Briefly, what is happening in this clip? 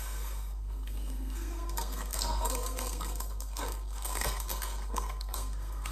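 Light crackling and clicking from fingers handling a bread roll with a hot dog in it.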